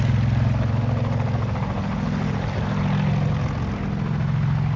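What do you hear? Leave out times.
Kamov Ka-26 helicopter with twin radial piston engines and coaxial rotors running as it hovers and manoeuvres low.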